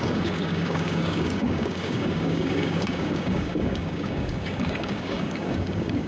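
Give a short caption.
Low steady hum of an idling boat engine under wind noise.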